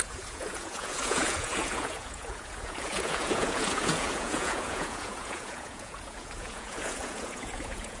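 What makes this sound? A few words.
waves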